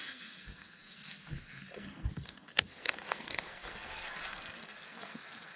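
Baitcasting reel during a cast and retrieve: a short whir falling in pitch at the start as the spool spins down, a sharp click about two and a half seconds in, then the soft whir of the reel being cranked.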